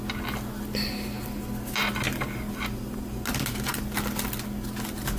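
Tarot cards being handled on a table: scattered light clicks and taps, with a small flurry of them about halfway through, over a faint steady hum.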